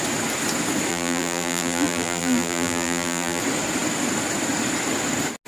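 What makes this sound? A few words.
ambience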